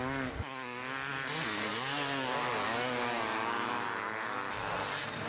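Motocross bike engines revving hard, their pitch rising and falling again and again as the riders open and close the throttle.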